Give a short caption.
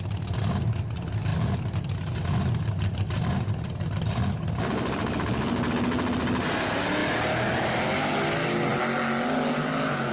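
Supercharged big-cam drag-race V8 idling with a heavy, uneven lope.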